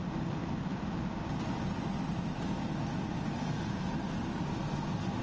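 Steady low mechanical rumble of kitchen background noise, even and unbroken throughout.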